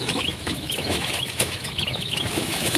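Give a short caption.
Rustling and scattered light clicks as a nylon mesh bag is shaken out and feet and hands move through dry brush and leaves, with faint bird chirps in the background.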